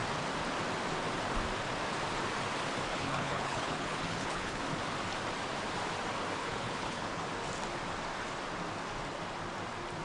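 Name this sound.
river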